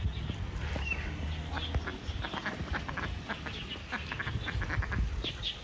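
Ducks quacking in a quick run of short calls, over a low rumble.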